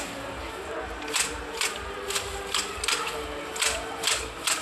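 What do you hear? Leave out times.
Hand hedge shears cutting through a hedge.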